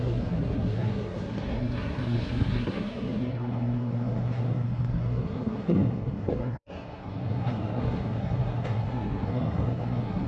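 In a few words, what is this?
machine hum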